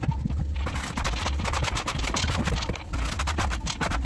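Quick, irregular scraping and tapping strokes of a hand tool working cork wallpaper against the ceiling, over a steady low hum.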